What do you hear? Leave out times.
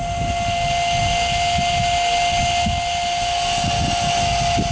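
Blade 250 CFX electric model helicopter running, its motor and rotors giving a steady high whine throughout.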